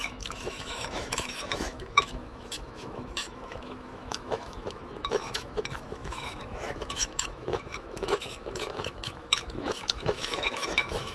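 Chopsticks scraping and clicking against a bowl as the last of the rice is gathered up: an irregular run of small taps and rasps.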